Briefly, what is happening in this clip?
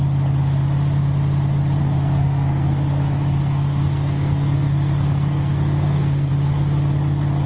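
Wake boat's engine running steadily under way, with the rush and spray of its wake.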